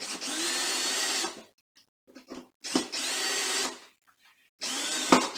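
Ryobi cordless drill driving a screw into the wall to mount a towel hook: three short runs of the motor, each with a whine that rises in pitch as it speeds up. A sharp click comes in the second run and a louder one in the third.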